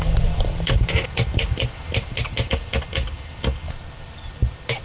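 Kitchen knife chopping chili peppers on a wooden cutting board: a quick run of sharp chops, about four a second, then a single knock near the end.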